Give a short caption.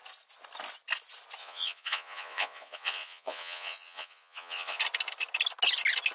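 Light knocks, clicks and scrapes of wooden panels and cardboard posts being handled and fitted together while a cat tree is assembled.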